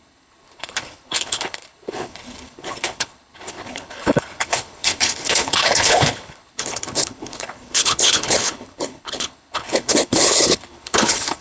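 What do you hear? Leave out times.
Handling noise on a workbench: irregular crackling and rustling with small clicks as wires, a connector and packaging are moved about, coming in uneven bursts for most of the stretch.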